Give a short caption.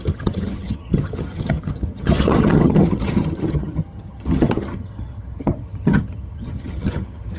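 A taped cardboard shipping case being slit open with a pocket knife and unpacked.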